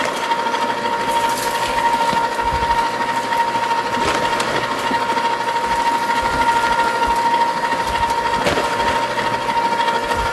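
Electric bucket-style ice cream maker's top-mounted motor running steadily, churning the canister in its packing of ice and rock salt: an even whirring hum at one constant pitch.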